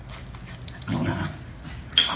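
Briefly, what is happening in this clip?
A corgi making short, rough play growls in three bursts while it runs about in zoomies.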